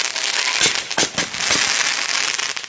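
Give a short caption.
196-shot super Roman candle firing neon tracer shots in quick succession.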